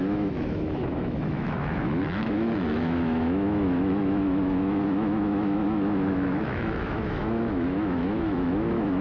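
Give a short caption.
A 2020 Yamaha YZ250F's four-stroke single-cylinder engine, heard from on the bike as it is ridden hard, its pitch repeatedly rising and falling as the rider accelerates, shifts and backs off the throttle.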